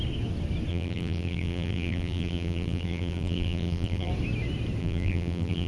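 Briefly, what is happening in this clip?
Outdoor ambience of many small birds chirping and singing over a steady low background rumble.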